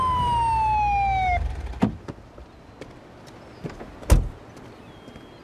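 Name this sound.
siren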